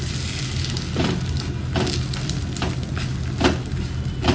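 Thick wheat roti cooking on a hot nonstick tawa, with a faint sizzling hiss. There are about five soft taps as a hand presses the roti down onto the pan, over a steady low hum.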